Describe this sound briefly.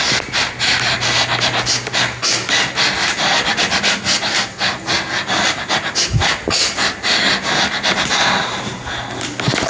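A person breathing heavily close to the microphone while walking, with footsteps and the many small clicks, knocks and rubs of a handheld phone being carried.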